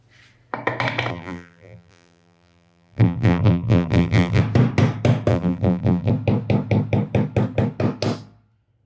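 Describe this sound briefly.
Hand-tool work on the band saw's metal gear housing: three runs of rapid, evenly repeated scraping strokes.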